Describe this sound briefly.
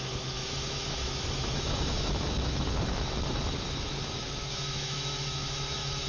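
Syma X8C quadcopter's motors and propellers whining steadily in flight, heard from the camera mounted on the drone, over a strong low wind rumble on the microphone.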